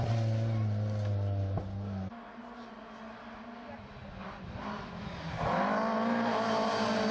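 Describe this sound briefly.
Rally cars driven hard through a corner one after another, engines revving up and down through gear changes.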